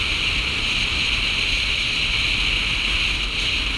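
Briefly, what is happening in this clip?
Yamaha XT660Z Ténéré single-cylinder motorcycle engine running as the bike is ridden along a dirt track.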